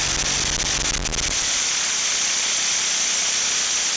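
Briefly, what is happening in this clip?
A one-cylinder LEGO vacuum engine running steadily on its suction line, heard as a loud, constant rushing noise.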